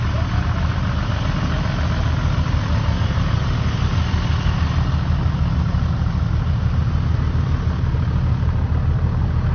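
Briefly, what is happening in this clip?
Four-wheel-drive engine idling steadily.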